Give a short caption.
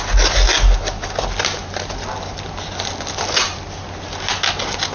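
Folding knife slitting open a mailing envelope.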